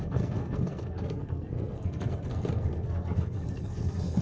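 Car driving slowly on a narrow lane, heard from inside the cabin: a steady low rumble of engine and road noise.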